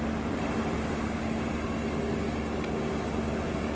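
Passenger ship KM Glory Mary's engines running with a steady low hum and a held mid tone, under the even hiss of its bow wave as it passes under way.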